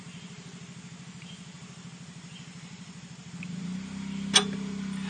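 A motor running steadily with a fast, even pulse, becoming louder and smoother about three seconds in. A single sharp metal clink of a ring spanner on a suspension bolt comes about four seconds in.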